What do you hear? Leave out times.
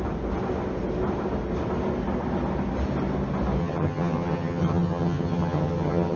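Admiral AED4675YQ1 electric clothes dryer running with its drum turning: a steady motor hum under a loud rattling rumble. The owner suspects a bad drum bearing or a lack of grease.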